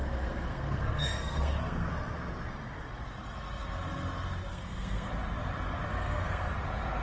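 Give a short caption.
Diesel city buses running and moving through a bus terminal: a steady low engine rumble.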